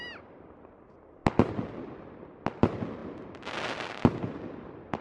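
Square consumer fireworks cake firing: a series of about six sharp bangs as its shells burst, with a hissing crackle for about a second near the four-second mark. It is firing evenly, not misfiring.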